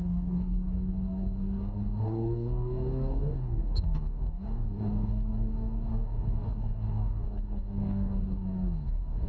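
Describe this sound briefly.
Ferrari F430's V8 engine heard from inside the cabin while driving at low speed.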